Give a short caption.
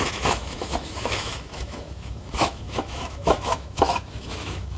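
Paper towel rubbing and crinkling over a plastic sunglass holder as the part is wiped down with alcohol before painting, in irregular scratchy strokes with scattered light clicks as the part is turned in the hands.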